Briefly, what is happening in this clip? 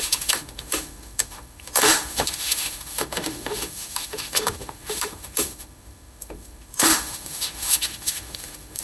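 Irregular sharp clicks and knocks of hand tools and metal and plastic parts being handled while coolant hose clamps and the coolant flange are worked loose in an engine bay, with about ten louder knocks among fainter ticks.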